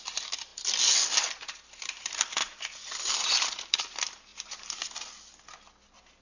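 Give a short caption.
Crinkling and tearing of the protective wrapping as it is pulled off a laptop power adapter, with small knocks from handling the adapter in the cardboard box tray.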